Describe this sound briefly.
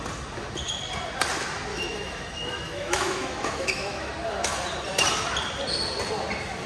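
Badminton play in a large echoing sports hall: repeated sharp cracks of rackets striking the shuttlecock and short high squeaks of shoes on the court floor, over a constant chatter of voices from players and spectators.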